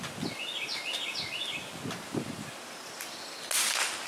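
Small birds chirping in short runs of notes, then a single gunshot crack near the end, followed a quarter second later by a second, weaker crack.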